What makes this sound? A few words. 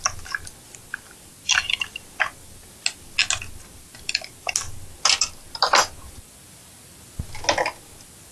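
circuit board handling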